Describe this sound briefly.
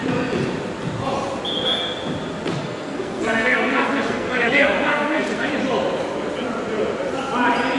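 Futsal ball being kicked and bouncing on a wooden sports-hall floor, in short scattered thuds.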